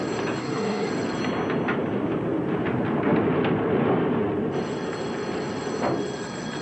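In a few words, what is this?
telephone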